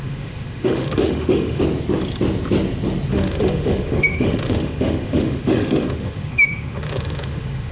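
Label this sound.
ratchet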